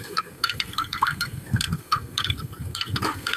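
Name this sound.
spoon stirring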